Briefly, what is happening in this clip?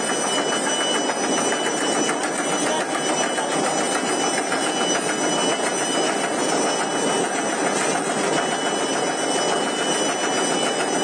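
Food pad making machine running at production speed: a steady, dense mechanical clatter of rollers and feed units, with a thin high steady whine over it.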